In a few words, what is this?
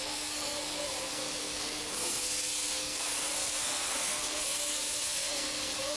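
workshop noise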